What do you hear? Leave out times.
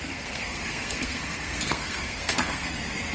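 Shallow woodland stream babbling over stones, with a few sharp clicks.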